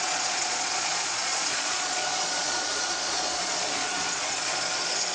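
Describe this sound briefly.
Belt-driven pillar drill running with a chamfering cutter in its chuck, grinding the edges of brake pads as they are turned under it by hand. A steady, hissing grinding noise.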